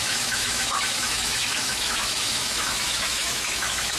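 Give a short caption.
Flour-dredged fish fillet frying in hot oil in a frying pan: a steady sizzle with scattered small crackles.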